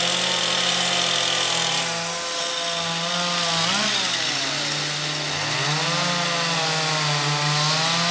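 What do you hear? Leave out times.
Chainsaw cutting into a standing log as it is carved into a sculpture. The engine revs up and falls back again and again as the carver works the blade in and out of the wood.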